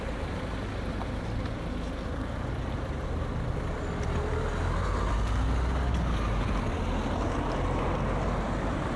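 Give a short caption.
Town street traffic: a car drives by close at hand.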